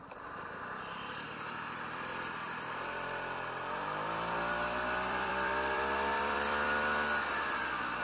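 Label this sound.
moped engine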